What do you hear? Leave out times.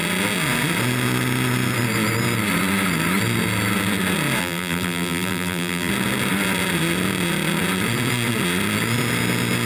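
Quadcopter's electric motors and propellers humming steadily, heard from a camera mounted on the craft, the pitch wavering up and down through the flight.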